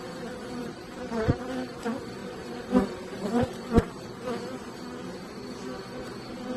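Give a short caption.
Honey bees buzzing at a wooden hive entrance: a steady hum from the colony, with individual bees flying close by in several short, louder buzzes.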